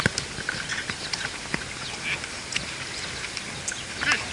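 A football being kicked and players' feet on an outdoor artificial-turf pitch: scattered, irregular sharp knocks.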